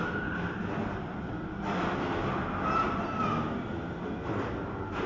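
Bumper cars driving around the rink: a steady rumble of the cars running over the floor, with a few sharp knocks as they hit.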